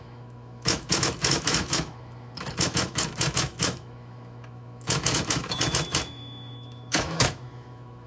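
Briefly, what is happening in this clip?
Smith-Corona Coronet Super 12 electric typewriter being typed on hard.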